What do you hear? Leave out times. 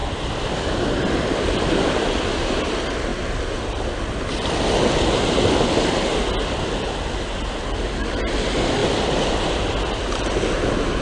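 Small waves washing onto a sandy beach.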